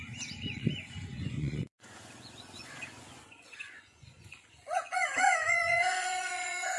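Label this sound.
rooster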